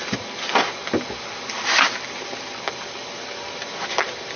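A few scattered sharp knocks and clicks over a faint steady hiss, the loudest one a little over one and a half seconds in.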